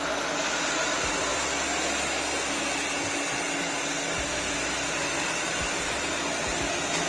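Eufy RoboVac G10 Hybrid robot vacuum running with a steady whir, vacuuming and mopping as it goes with its wet mop cloth fitted.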